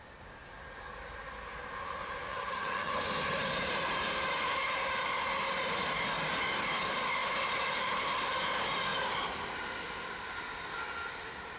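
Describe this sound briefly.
A South West Trains Siemens Desiro electric multiple unit passing through the station.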